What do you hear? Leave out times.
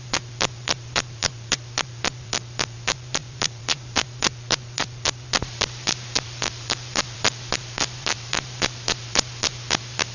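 Steady electrical hum and static from the blank, unrecorded end of an old videotape.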